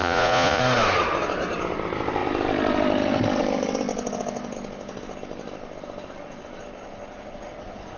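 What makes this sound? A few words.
leaf blower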